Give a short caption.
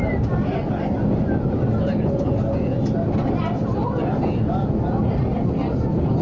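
CP series 9500 diesel railcar running on metre-gauge track, heard from inside the front cab: a steady, loud mix of engine and wheel-on-rail noise with no pause or change.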